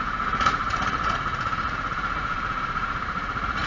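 Go-kart engines idling while the karts wait in line in the pit lane, a steady running sound with a small knock about two-thirds of a second in.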